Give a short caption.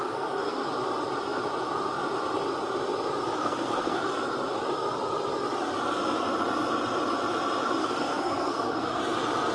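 Hose-fed blowtorch flame running steadily as it chars a chainsaw-carved wooden pumpkin, burning off the fuzz left by the chainsaw and sealing the wood. The pitch wavers slightly as the torch is moved.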